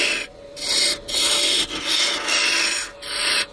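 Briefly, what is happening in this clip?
Wood lathe running while a gouge cuts into a spinning manzanita burl: a steady hissing scrape of the cut over the machine's hum.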